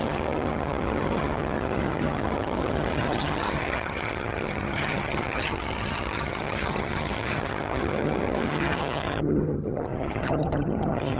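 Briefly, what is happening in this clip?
Whitewater rushing and splashing over a kayak's bow as it is paddled through rapids, with wind buffeting the microphone.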